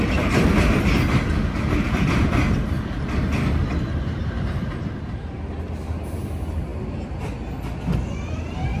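Flushing Line subway train running on the track with rumble and wheel clatter, fading over several seconds. About seven and a half seconds in, an electric traction-motor whine starts and rises in pitch, then holds steady as a train picks up speed.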